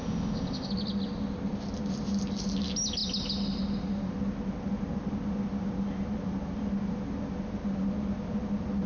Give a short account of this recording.
Chapter XI of Ascolto il tuo cuore, città. I listen to your heart, city, Tuesday, March 17th 2020. Fixed position on an internal terrace at San Salvario district Turin, one week after emergency disposition due to the epidemic of COVID19. Start at 6:17 a.m. end at 7:17 a.m. duration of recording 60'00''. Sunset was at 6:39 a.m.